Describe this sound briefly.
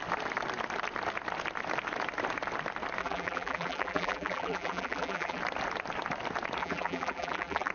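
Audience applauding: many hands clapping in a dense, steady patter.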